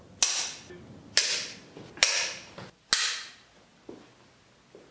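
Film clapperboard snapped shut four times, each a sharp clap with a short ringing tail, about a second apart. A short, loud, high beep sounds at the very end.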